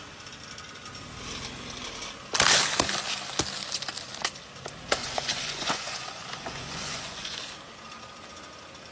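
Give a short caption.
A car tyre rolling over and crushing crunchy, brittle objects: repeated cracking and crackling.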